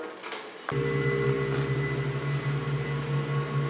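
A steady electrical hum made of several fixed tones starts suddenly about a second in and holds evenly.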